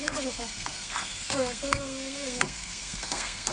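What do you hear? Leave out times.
A spatula stirs and scrapes curry frying in a metal kadai on a gas stove: steady sizzling with many short clicks of the spatula against the pan.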